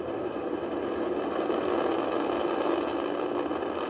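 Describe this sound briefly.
Steady, unbroken rocket engine noise from a Delta IV Heavy's three RS-68 engines firing at full thrust during ascent.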